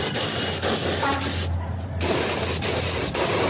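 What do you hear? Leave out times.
Steady hissing, rubbing workshop noise of hand work on metal parts.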